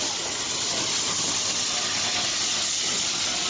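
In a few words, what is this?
steam locomotive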